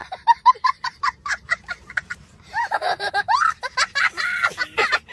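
A young child laughing hard, first in quick short bursts several times a second, then in longer high-pitched squeals of laughter from about three seconds in.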